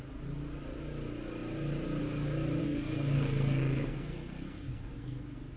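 A motor vehicle passing on the wet street: its engine hum swells to loudest about three seconds in and then fades, with a hiss that rises and falls along with it.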